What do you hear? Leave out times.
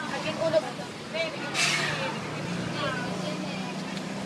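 People talking in the background, untranscribed.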